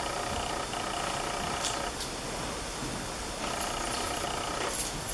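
Steady background hum and hiss of the room between spoken passages, with a few faint clicks.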